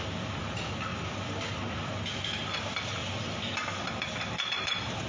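Chopped onion and garlic sizzling steadily in butter in a stainless steel frying pan over a gas burner turned up high, with the low, steady rush of the gas flame under it.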